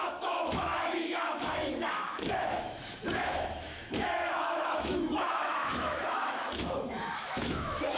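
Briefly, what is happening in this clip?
A group of men performing a haka: many voices shouting the chant together in unison, punctuated by repeated sharp slaps and stamps.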